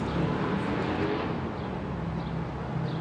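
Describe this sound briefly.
A car driving.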